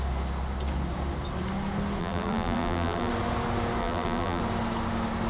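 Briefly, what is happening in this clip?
A 1951 Chrysler M37CDN army truck's 251 flathead straight-six is running under way on a rough dirt track, heard from inside the cab.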